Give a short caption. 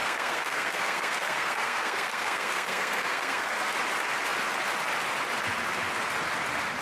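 Concert-hall audience applauding.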